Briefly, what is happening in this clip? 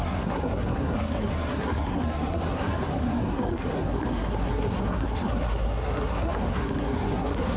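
VW Baja bug driving along a dirt trail, its engine running steadily under way, with wind buffeting the microphone.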